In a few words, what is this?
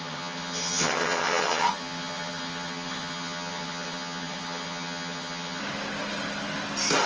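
gas torch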